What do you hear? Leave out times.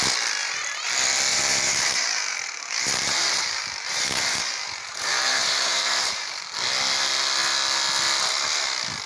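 Rotary hammer drill in chisel mode, its flat chisel bit hammering a wiring channel into a brick and plaster wall.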